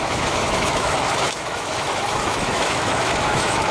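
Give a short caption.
A motor vehicle running at speed with steady road and wind noise.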